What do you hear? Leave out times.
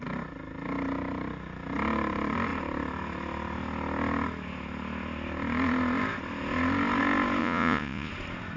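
Dirt bike engine riding a forest trail, rising and falling as the throttle is opened and closed, with about eight louder revving surges between quieter stretches.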